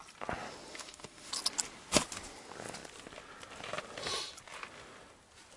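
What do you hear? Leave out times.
Scattered small clicks and rustles of hands handling fishing line and gear on the ice.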